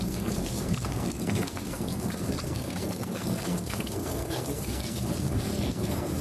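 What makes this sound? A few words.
hose water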